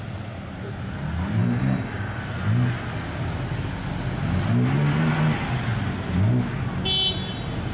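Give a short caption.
Motorcycle engines revving in short rising-and-falling blips.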